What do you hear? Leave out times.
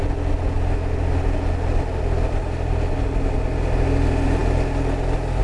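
BMW R1200RT's boxer-twin engine running on the move, heard from the bike over a steady low rumble. The engine note holds, shifting in steps.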